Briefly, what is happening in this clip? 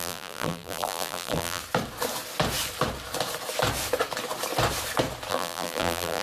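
Paper and cardboard of a cylindrical firework shell casing being packed by hand: dense crinkling and crackling of paper with many sharp clicks and light knocks as the contents are pressed down with a tamping tool.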